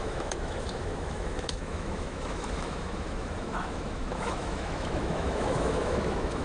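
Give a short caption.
Water washing against the rocks of a jetty, the wash swelling and easing in waves.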